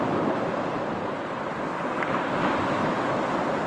Wyspa Sobieszewska, Gdańsk, Poland - Morze ranek
Morze ranek rec. Rafał Kołacki
9 July 2015, 04:13